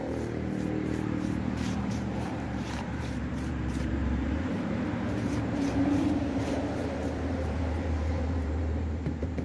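A hand rubbing and pressing salt over a slab of beef in a plastic bowl, with faint irregular gritty scratching of the grains, over a steady low hum.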